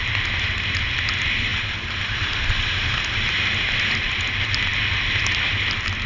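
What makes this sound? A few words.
snow sliding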